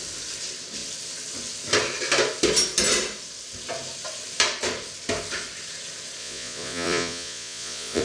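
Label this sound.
kitchen sink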